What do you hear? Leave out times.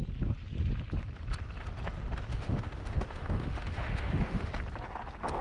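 Wind buffeting the microphone of a camera on an enduro mountain bike during a fast run down a dirt trail, with a loud, uneven rumble and scattered sharp knocks and rattles from the bike over the ground.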